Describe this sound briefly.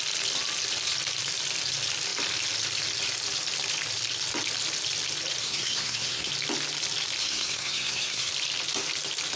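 Flour-coated chicken pieces deep-frying in oil in a steel pan: a steady sizzle, with scattered short clinks as a metal spoon turns the pieces over.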